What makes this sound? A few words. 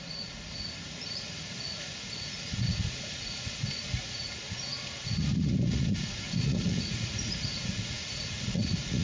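cricket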